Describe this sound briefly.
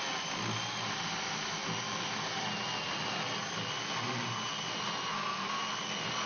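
WORX 40V brushless battery chainsaw with a 14-inch bar cutting through a stack of 4x4 lumber, its motor whining steadily under load. Its slow chain speed makes the cut laboured.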